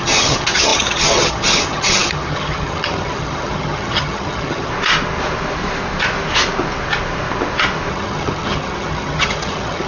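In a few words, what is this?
spray can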